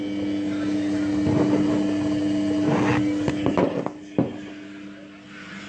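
Steady hum of a running Indesit washing machine, overlaid by rustling handling noise and a handful of knocks between about three and four and a half seconds in, the last one the sharpest.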